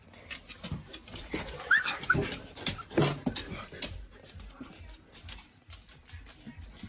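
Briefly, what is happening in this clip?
A dog moving about close by, giving a few short whines, among scattered knocks and rustles.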